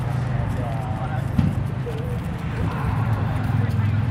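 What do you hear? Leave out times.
Lacrosse game ambience: players' voices calling across the field.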